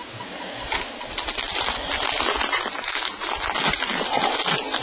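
Trading-card pack wrapper crinkling and cards rustling as they are handled: a quick run of small crackles and clicks starting about a second in.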